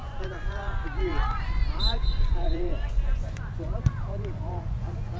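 Several voices shouting and calling out across an open soccer field, overlapping and too distant to make out, over a steady low rumble. A short high steady tone sounds about two seconds in, and a single sharp knock about four seconds in.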